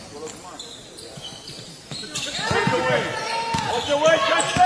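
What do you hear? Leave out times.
Basketball dribbling on a hardwood court in an echoing hall, with players calling out.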